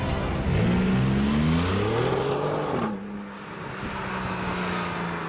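Porsche 997 Turbo's twin-turbocharged flat-six accelerating hard, its revs climbing steeply for about two seconds. About three seconds in the revs drop sharply, and the engine then holds a steady lower note that eases down slowly.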